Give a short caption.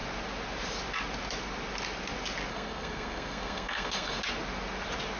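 Light plastic clicks and taps as small parts are handled around a mini stereo speaker's dock, a dock adapter being pressed in and a phone brought up, over a steady faint hiss.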